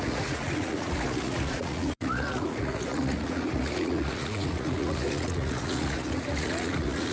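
Wind buffeting the phone's microphone over a steady wash of shallow sea water, with faint voices in the background. The sound cuts out for an instant about two seconds in.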